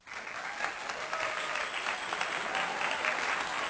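Recorded applause, many hands clapping densely and steadily, set over a subscribe end screen. It starts suddenly after a brief moment of silence.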